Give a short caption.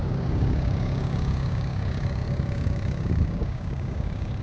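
An ATV's engine running steadily as it drives along the sand.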